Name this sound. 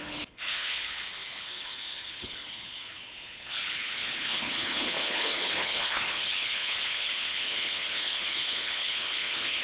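cutting torch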